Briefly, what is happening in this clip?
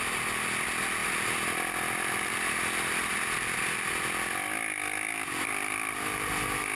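Yamaha sport quad's engine running hard while riding on sand.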